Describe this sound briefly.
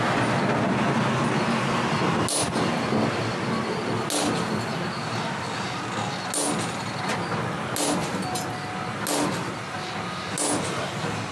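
Sledgehammer blows on red-hot steel held in tongs on a steel-post anvil.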